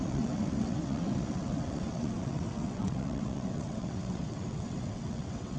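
Steady low rumbling outdoor background noise, with no animal call standing out, and one faint click about three seconds in.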